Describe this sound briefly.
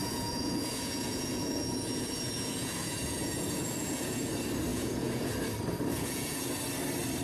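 Freight cars of a mixed manifest train rolling past with a steady heavy rumble, their steel wheels squealing.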